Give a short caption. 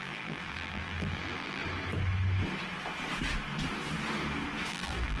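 Irregular soft knocks, taps and scrapes of a painting tool mixing oil paint on a palette and dabbing it onto a canvas.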